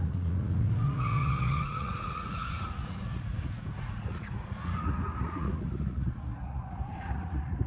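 Ford Sierra 2.0 DOHC four-cylinder engine revving hard as the car is thrown through a slalom course, its tyres squealing in several bursts as it turns. A brief thump comes near the end.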